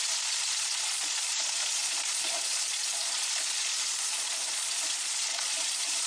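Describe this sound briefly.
Sliced onions sizzling in hot oil in a frying pan while being stirred with a spatula.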